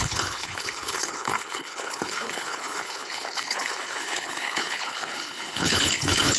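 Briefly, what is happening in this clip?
Bicycle fitted with an 80cc two-stroke engine kit being pedalled to start the engine.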